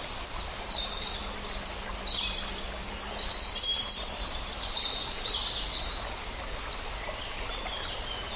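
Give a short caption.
Songbirds singing outdoors: many short, high chirps and down-slurred notes, overlapping in places, over faint steady background noise.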